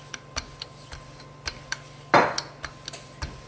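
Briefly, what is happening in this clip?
Marble rolling pin with wooden handles rolling out pie dough on a granite countertop.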